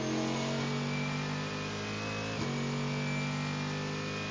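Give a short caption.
Panoz Esperante GTR-1's 6-litre V8 racing engine heard from inside the cockpit.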